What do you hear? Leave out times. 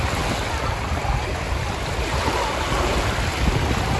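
Small lake waves lapping and breaking at the shoreline, a steady wash, with wind buffeting the microphone as a constant low rumble.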